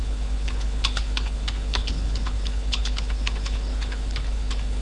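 Typing on a computer keyboard: a run of light, irregularly spaced keystrokes over a faint steady hum.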